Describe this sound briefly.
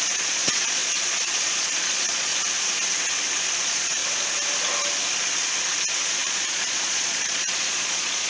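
Cubes of chicken frying in oil in a skillet, a steady sizzle.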